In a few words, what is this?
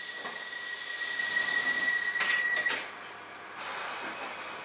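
train doors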